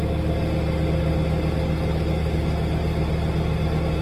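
Rollback tow truck's engine running steadily while it drives the hydraulics that lower the loaded tilt bed.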